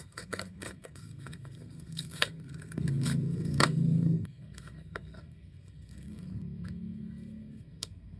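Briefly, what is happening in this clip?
Close handling sounds of a plastic pocket Wi-Fi router: crinkling plastic wrap, clicks and scrapes as the device is unwrapped, turned over and opened, and a SIM card is handled.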